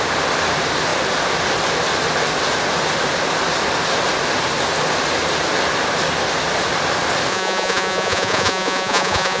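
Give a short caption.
A steady, even rushing noise with no breaks and no separate sounds standing out.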